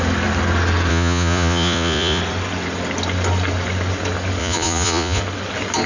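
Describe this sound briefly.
Battered eggplant slices deep-frying in hot oil in a wok: a steady bubbling sizzle over a low hum.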